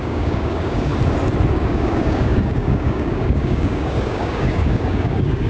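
Airbus A350-1000's twin Rolls-Royce Trent XWB-97 turbofans as the airliner passes low overhead, a steady jet rumble mixed with wind buffeting the microphone.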